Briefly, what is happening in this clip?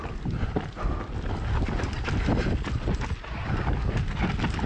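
Mountain bike rattling and clattering over a rough trail of rocks and roots, with many small knocks from the chain and frame. Wind buffets the microphone throughout.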